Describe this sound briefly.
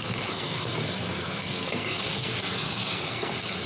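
Mushroom and capsicum masala sizzling in a nonstick kadai as it is stirred with a wooden spatula: a steady frying hiss, with a few sharp knocks of the spatula against the pan.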